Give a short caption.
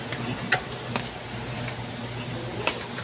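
Plastic shopping cart being pushed: a steady low rumble, with scattered light clicks and rattles from the cart.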